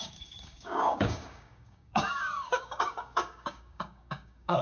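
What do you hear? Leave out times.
Pug whining.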